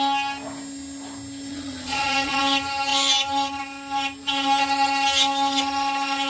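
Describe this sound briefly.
CNC router spindle running with a small end mill cutting into a wooden table leg.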